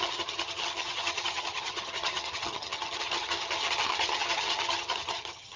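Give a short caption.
Water splashing and trickling as gold paydirt is washed, over a steady low hum.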